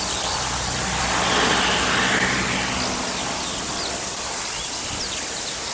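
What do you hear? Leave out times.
Outdoor ambience: a steady rush of wind through leaves, with many short, faint chirps of small birds.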